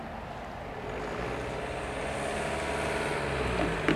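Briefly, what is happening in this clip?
A BMW saloon drives over a level crossing and past close by.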